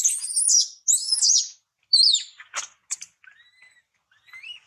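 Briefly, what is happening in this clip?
Baby long-tailed macaque giving a long, irregular string of short, high-pitched squeals and screams: distress calls.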